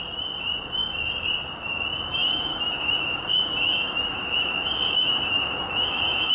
Downe, NJ, USA - toad road
roadside recording featuring spring peepers and Fowler's toads